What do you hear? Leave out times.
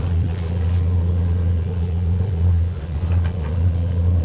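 1978 Toyota Land Cruiser FJ40's engine running with a steady low rumble as the truck crawls through a rocky river ford.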